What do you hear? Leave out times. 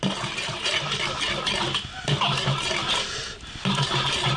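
Sugar caramelising in oil in a hot iron wok, stirred with a steel ladle that scrapes and clinks against the metal, with light crackling.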